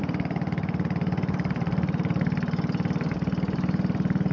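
Engine of a small wooden boat running steadily under way, a fast, even pulsing drone.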